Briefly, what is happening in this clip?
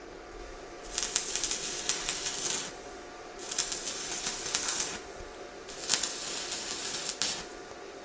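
Stick-welding arc from a 2.5 mm electrode on 2 mm sheet at about 60 amps, fed by a Daniu MINI MMA-200 inverter welder.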